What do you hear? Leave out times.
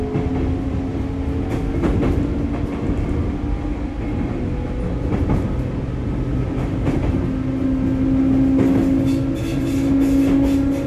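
Sotetsu 8000 series electric train with Hitachi GTO-VVVF control running along the line. A steady whine from the traction drive rises slowly in pitch as the train gains speed, over rumbling wheel and track noise.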